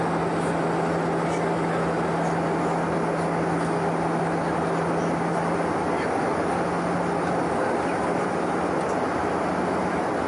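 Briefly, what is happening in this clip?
Jet airliner cabin noise from a seat over the wing: steady engine and airflow rush with a low hum, the engines throttled back in descent.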